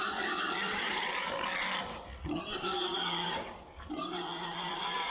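Pigs squealing in long, loud, harsh screams as they are caught, with brief breaks about two and three and a half seconds in.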